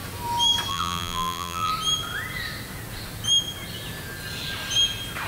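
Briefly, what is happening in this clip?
Several birds calling over a steady hiss of rain.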